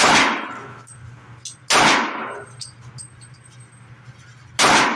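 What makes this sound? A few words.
pistol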